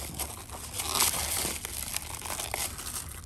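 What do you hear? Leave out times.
Plastic stretch wrap crinkling and tearing as it is pulled at by hand, in irregular bursts.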